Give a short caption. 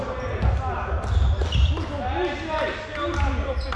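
Volleyball rally sounds in a large, echoing sports hall: the ball is struck and thuds on hands and floor, and players call out and talk to each other.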